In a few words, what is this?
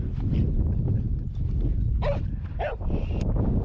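dog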